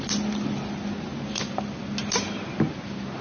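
A few light clicks and taps from hands handling tatting thread and picking up a small steel crochet hook. The sharpest is a close pair about two seconds in, over a faint steady hum.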